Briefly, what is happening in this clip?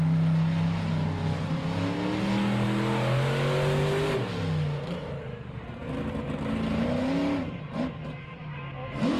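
Monster truck supercharged V8 engines revving hard, their pitch climbing and dropping again and again.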